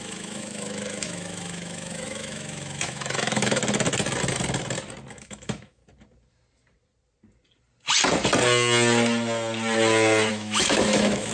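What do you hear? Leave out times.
Two Beyblade X spinning tops (Phoenix Rudder 9-70G and Unicorn Sting 5-60B) whirring and grinding around a plastic stadium.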